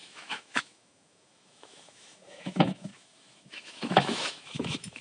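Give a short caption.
Footsteps in snow with scattered knocks and rustles of handling as a person walks up to a car.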